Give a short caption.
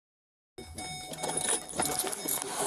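Bodycam microphone picking up an officer moving fast on foot: footfalls and the jostle of gear and clothing, with a man's voice.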